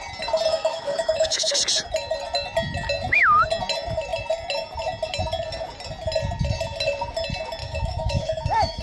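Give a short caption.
Bells on a grazing flock of sheep clanking and jingling continuously.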